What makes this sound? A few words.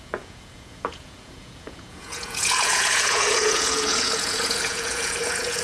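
water tap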